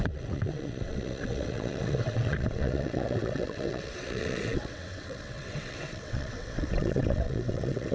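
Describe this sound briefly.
Underwater recording.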